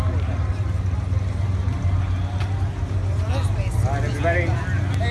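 A steady low engine rumble, like a car engine idling, with a man's voice talking over it from about three and a half seconds in.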